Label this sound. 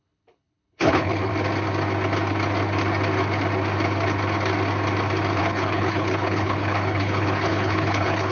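lathe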